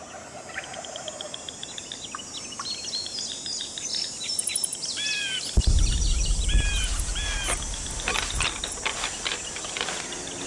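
Birds chirping and insects in a woodland ambience. About five and a half seconds in there is a sudden deep boom, the loudest sound, followed by a run of sharp clicks.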